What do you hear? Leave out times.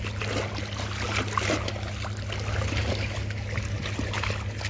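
Choppy river water lapping and splashing irregularly at the bank, over a steady low hum.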